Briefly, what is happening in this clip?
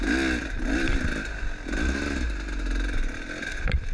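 Dirt bike engine running and revving up in short bursts as it is worked over rocks and roots, with a few sharp knocks and scrapes of the bike on the ground.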